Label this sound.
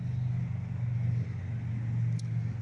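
vehicle engine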